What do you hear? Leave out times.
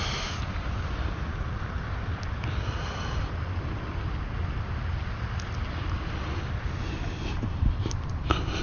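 Steady low wind rumble on the microphone of a camera carried on a walk outdoors, with several short hissing breaths from the walker.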